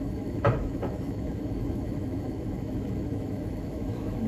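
Steady low hum of room noise with two light knocks, one about a second in and a duller one near the end, as cups and glasses are handled on a kitchen cupboard shelf.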